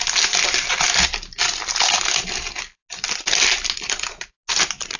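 Foil wrapper of a trading-card pack crinkling and tearing as it is opened, with the rustle of the cards being handled. It comes in several bursts, broken by short pauses in the second half.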